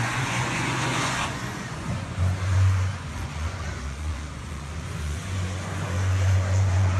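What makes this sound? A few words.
truck engine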